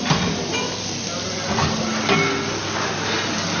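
Buffet-room noise: a steady hiss with faint background clatter, broken by a few sharp metallic clinks as a stainless chafing dish lid is handled, the first just after the start.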